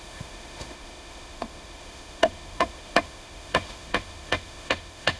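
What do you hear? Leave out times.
A wooden baton knocks on the spine of a Delta Whiskey Farnhawk bushcraft knife, driving the blade into a green branch to cut a notch. A few light taps come first.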